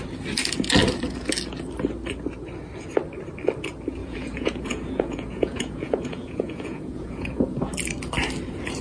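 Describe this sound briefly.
A person biting into and chewing a sprinkle-covered frosted doughnut close to the microphone: faint, steady mouth clicks and chewing, with a few louder bites at intervals.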